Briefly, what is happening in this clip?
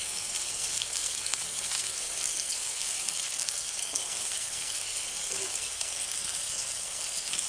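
Chopped onions and tomatoes sizzling in oil in a metal kadai, with a steel spoon stirring and knocking against the pan a few times.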